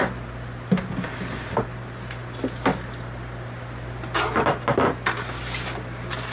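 Metal kitchen tongs clicking and tapping on an aluminium foil pan as chicken wings are set into it, a dozen or so sharp clacks, bunched about four seconds in, followed by a brief crinkle of foil and paper. A steady low hum runs underneath.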